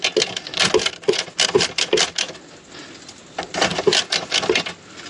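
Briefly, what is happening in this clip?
Ratchet and 19 mm socket clicking in quick, rapid strokes as they back off the loosened nut on a car's tie rod end.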